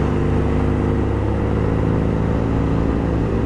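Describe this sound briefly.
Motorcycle engine running under way, its pitch repeatedly rising and falling with throttle and gear changes, over a steady rush of wind noise.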